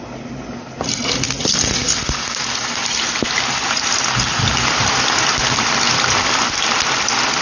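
Cubed potatoes deep-frying in hot oil in a pot: a dense, steady sizzle with crackling pops, starting suddenly about a second in.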